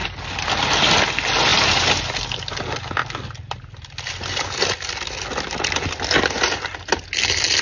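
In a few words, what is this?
rustling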